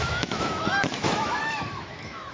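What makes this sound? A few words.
fireworks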